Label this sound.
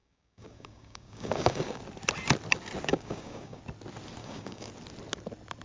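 leaf rustling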